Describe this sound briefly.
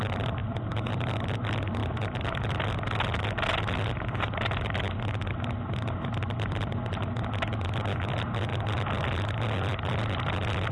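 Mountain bike riding over a dirt trail, heard through a handlebar-mounted action camera: a loud, steady rumble of wind and vibration with constant small knocks and rattles from the bumps.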